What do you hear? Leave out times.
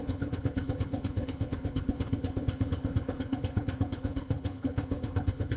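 Air-driven hydraulic power pack of a pneumatic drum tipper running with a rapid, steady pulsing.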